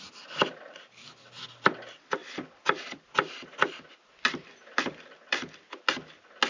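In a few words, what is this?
knife chopping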